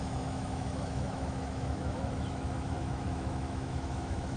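Scania crane truck's diesel engine running steadily with a constant hum, driving the hydraulics of its Fassi F380 knuckle-boom crane during a boat lift, with wind rumbling on the microphone.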